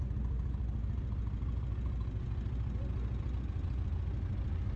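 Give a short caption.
2014 Indian Chieftain's V-twin idling steadily through its aftermarket Freedom exhaust, a low, even running sound with no revving.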